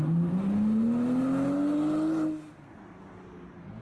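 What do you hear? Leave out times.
Sports cars accelerating away one after another, among them a BMW M2 and a white Porsche 911. Each engine holds a steady note.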